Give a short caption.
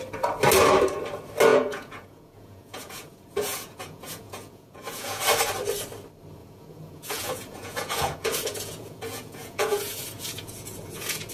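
Handling at a black metal baking tray.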